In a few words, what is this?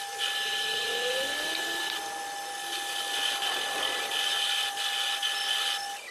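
metal lathe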